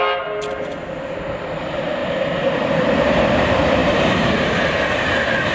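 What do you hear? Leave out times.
InterCity 225 express passenger train passing through the station at speed on the main line.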